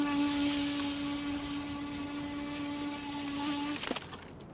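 Electric motor of an H106 mini RC speed boat running flat out, a steady high whine that cuts off about four seconds in with a brief knock. The boat is losing speed on a 7.4 volt battery that the operator thinks is probably dying.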